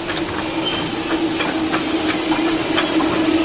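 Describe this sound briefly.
The 15-inch gauge miniature steam locomotive 'Northern Rock' drawing slowly into the station, with a steady hum and light clicks of wheels over the rails.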